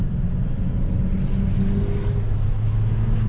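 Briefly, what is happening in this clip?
Abarth 695 70° Anniversario's 1.4-litre turbocharged four-cylinder engine pulling at cruising speed, heard from inside the cabin over road noise.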